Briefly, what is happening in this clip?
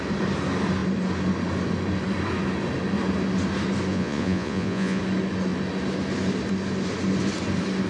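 Covered hoppers and tank cars of a freight train rolling past at speed.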